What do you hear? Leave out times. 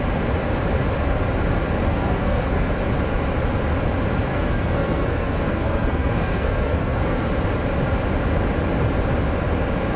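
Steady cockpit noise of a Boeing 737-800 taxiing slowly, its CFM56-7B engines at idle, with a low rumble and faint steady high tones.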